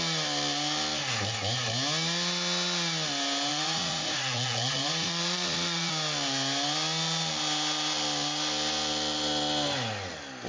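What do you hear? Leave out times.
Husqvarna 61 two-stroke chainsaw at full throttle ripping a log lengthwise into planks.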